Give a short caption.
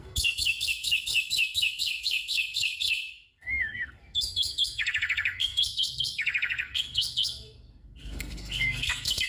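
Black-winged myna (jalak putih) singing.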